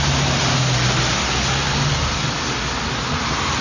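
Road traffic on a wet street: tyres hissing on the wet pavement under a steady low engine hum, which eases off about two seconds in.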